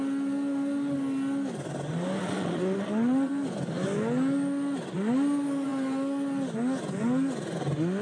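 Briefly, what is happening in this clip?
Polaris Axys Pro RMK 800 snowmobile's two-stroke engine being throttled hard through deep powder: the revs climb quickly, hold.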